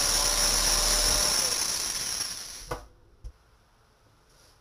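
Handheld electric drill running at speed, boring a hole through the plastic bottle cap; the motor winds down and stops about three seconds in, and a light knock follows half a second later.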